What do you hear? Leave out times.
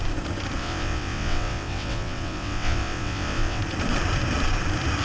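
Off-road dirt bike being raced over a rough desert trail, heard from a helmet camera: engine and wind noise that swells and falls as the throttle and terrain change, with a few sharp knocks from bumps.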